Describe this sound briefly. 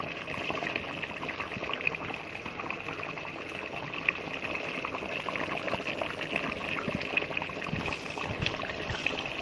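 Soup bubbling steadily in a cooking pot on the boil, a continuous seething with many small pops.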